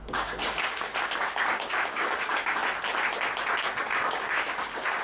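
Audience applauding in a small room. Many hands clap densely together, starting just after the beginning.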